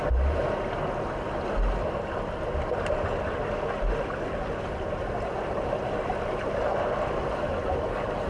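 Steady rushing, water-like noise, with a few irregular dull low thumps, the strongest just after the start.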